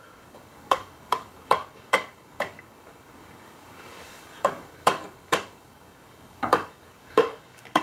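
Sharp knocks and taps on a four-cylinder motorcycle cylinder block as it is worked down over the pistons and rings, about a dozen in three short groups.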